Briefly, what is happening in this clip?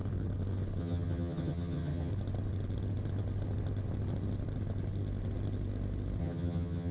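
Motorcycle engine running steadily at cruising speed, a constant low drone under an even rush of wind and road noise.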